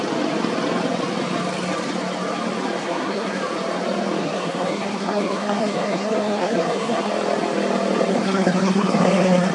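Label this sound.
vehicle engine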